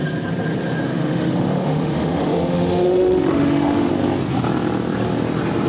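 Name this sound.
engine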